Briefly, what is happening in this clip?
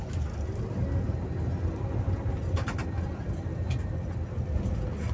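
Bus engine heard from the driver's cab.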